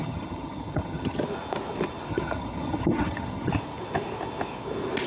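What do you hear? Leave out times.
Scattered clicks, knocks and crackles of movement on a dry forest floor.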